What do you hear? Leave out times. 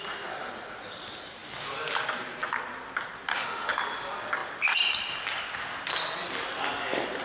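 Table tennis ball clicking off the bats and bouncing on the table through a series of rallies, many hits with a short ringing ping, in a gym hall.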